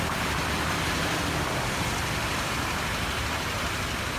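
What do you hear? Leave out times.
Steady road traffic noise, with a car driving past on the street.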